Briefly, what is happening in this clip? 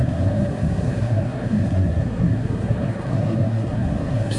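A 71-931M "Vityaz-Moscow" low-floor tram under way, heard on board: a steady running rumble of wheels on rail.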